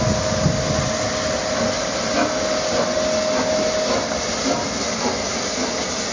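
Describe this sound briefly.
Peppercorn A1 Pacific steam locomotive 60163 Tornado standing with steam hissing steadily.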